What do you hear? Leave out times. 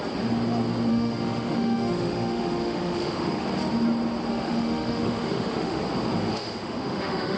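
Go-kart engines running as karts pull out and move around the track, with short pitched engine tones coming and going.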